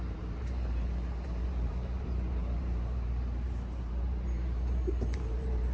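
Steady low rumble of city traffic and machinery hum.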